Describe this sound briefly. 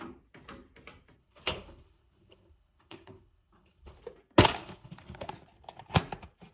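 Clicks, knocks and rubbing of a Grundig GVP 500 VHS video recorder's casing being handled and set down on a desk, and of a VHS cassette being pushed into its front slot.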